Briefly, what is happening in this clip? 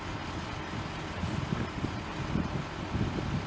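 Fire truck diesel engines running steadily.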